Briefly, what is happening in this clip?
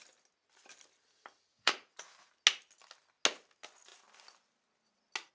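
Lump charcoal being chopped into small pieces on a wooden stump.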